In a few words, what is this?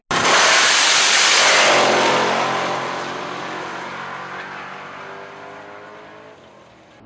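drag car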